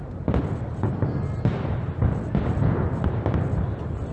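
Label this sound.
fireworks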